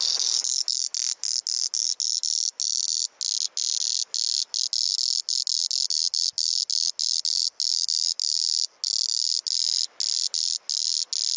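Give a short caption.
A male two-spotted singing cicada, Auritibicen bihamatus, singing: a loud, high buzzing drone made by its tymbals.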